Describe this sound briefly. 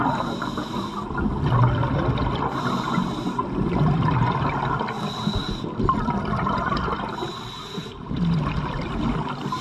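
Underwater sound of scuba diving.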